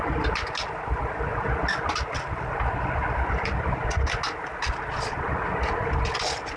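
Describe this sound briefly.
Small green-handled scissors snipping through a paper page, heard as scattered short snips and paper rustles at an irregular pace, over a steady background hum.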